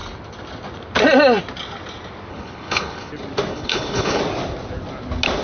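Sharp metal clicks and snaps, four of them spread through the second half, from steel wire mesh being cut with bolt cutters and worked into place over the rebar. A brief voice sounds about half a second in.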